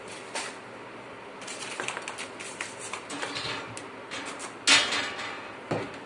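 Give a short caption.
Cast-iron Singer Merritt sewing machine stand parts clanking, with corrugated cardboard and plastic packing strap rustling, as the boxed stand is unpacked: irregular knocks and scrapes with short quiet gaps.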